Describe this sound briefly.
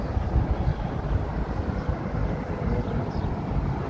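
Outdoor ambience: a steady low rumble and hiss, with a few faint, short high chirps.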